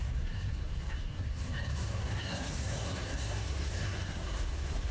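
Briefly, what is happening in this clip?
Amtrak passenger train, led by a GE Genesis diesel locomotive, passing close by on a curve.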